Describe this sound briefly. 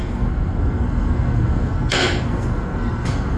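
A kitchen knife clicking against a ceramic plate a few times while salami is sliced, over a steady low background rumble.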